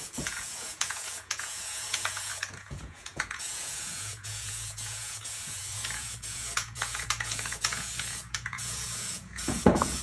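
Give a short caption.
Aerosol spray paint can spraying in long steady hisses, with short breaks between passes and scattered small clicks.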